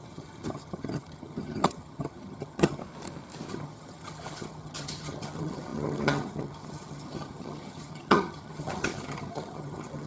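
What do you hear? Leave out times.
Ogatan binchotan charcoal heating in foil-wrapped chimney starters over alcohol stoves, cracking and popping sharply at irregular moments, a few pops ringing metallically; this popping is typical of binchotan that has soaked up moisture.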